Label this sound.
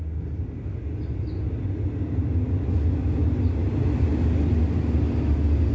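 train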